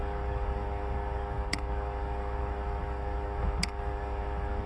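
Two sharp computer mouse-button clicks, about two seconds apart, over a steady electrical hum.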